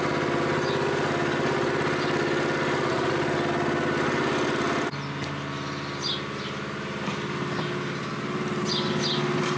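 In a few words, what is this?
small engine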